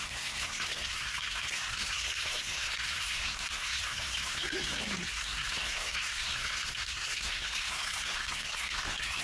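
Water trickling and running out over the open top of a sand pool filter tank whose valve head has been lifted off, with water still coming back in from the pool's plumbing. It is a steady, even trickle.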